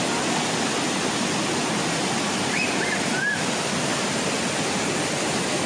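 Waterfall: a steady rush of water cascading and splashing over rocks.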